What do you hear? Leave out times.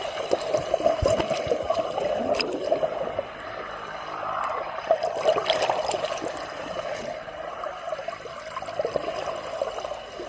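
Water heard through a submerged camera: a steady rushing of water.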